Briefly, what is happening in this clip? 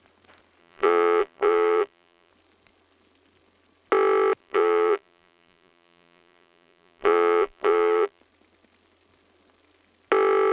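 BT telephone ringing in the British double-ring cadence: five pairs of short rings.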